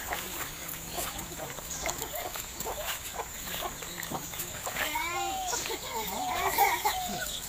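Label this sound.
chicken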